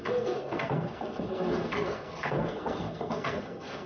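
Large hand-pumped leather forge bellows being worked by its overhead lever, creaking and knocking with each stroke at an uneven pace of about one to two strokes a second.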